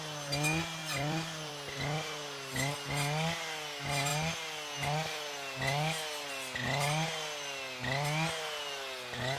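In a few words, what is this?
brushcutter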